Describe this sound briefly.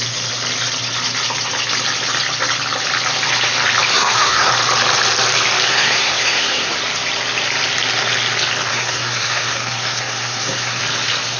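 Fresh-cut okra deep-frying in very hot oil.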